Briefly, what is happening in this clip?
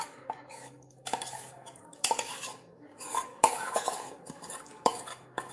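A metal spoon scraping and clinking against a stainless steel bowl as thick set curd is scooped out into a cloth-lined steel colander. Irregular knocks of metal on metal.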